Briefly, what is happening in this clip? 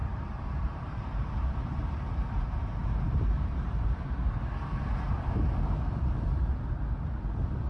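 Steady road noise of a car driving at highway speed.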